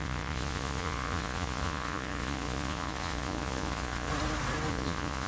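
Flying insects buzzing: a steady low hum with a wavering higher tone that comes and goes.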